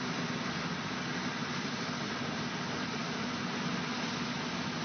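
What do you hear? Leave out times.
Claas Tucano 440 combine harvester running under load while harvesting rapeseed: a steady engine drone with threshing and header noise.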